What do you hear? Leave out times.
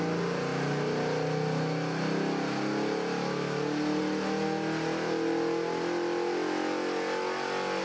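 Ford 427 cubic-inch stroker V8, built on a 351 Windsor block, pulling under full load on an engine dynamometer, its revs climbing steadily through the pull.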